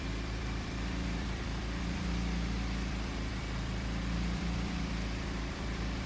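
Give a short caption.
Argo Frontier 600 6x6 amphibious ATV's engine running steadily from the driver's seat while it swims, its spinning tires churning the water into splashing spray.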